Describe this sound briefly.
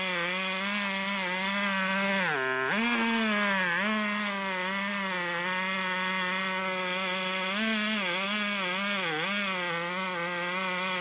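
Two-stroke chainsaw in a chainsaw mill running under load as it rips a log lengthwise.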